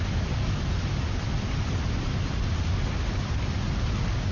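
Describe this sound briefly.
Steady loud rushing noise: an even hiss over a heavy, flickering low rumble.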